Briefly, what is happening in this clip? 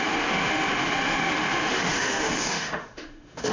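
Metal lathe running with a steady mechanical whir and a few steady tones.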